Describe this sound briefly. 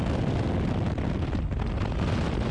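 Loud rush of wind with aircraft engine noise at the open door of a skydiving plane in flight, the airflow buffeting the helmet camera's microphone.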